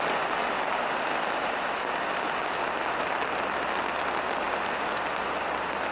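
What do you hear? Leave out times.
Steady rain falling, with scattered drops ticking close by.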